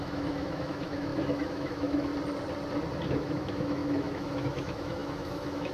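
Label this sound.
meat grinder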